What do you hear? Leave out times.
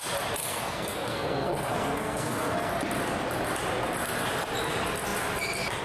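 Table tennis balls ticking off bats and tables in a large, echoing hall, over a steady babble of many voices.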